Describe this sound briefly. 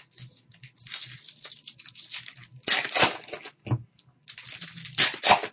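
Foil trading-card pack wrappers being torn open and crinkled, one after another.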